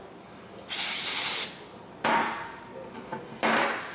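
A short hiss of aerosol carburetor cleaner sprayed onto a shop towel about a second in, then two scrubbing strokes of the towel over the sealing surface of a metal timing cover.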